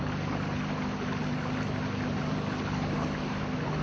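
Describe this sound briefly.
A small boat's motor running steadily as the boat cruises along a channel, with the hiss of water and wind over it.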